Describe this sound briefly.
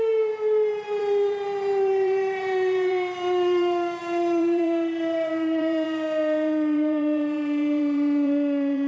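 Federal Signal Thunderbeam RSH-10 outdoor warning siren sounding its steady single-tone test alert.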